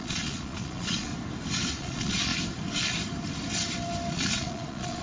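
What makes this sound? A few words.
footsteps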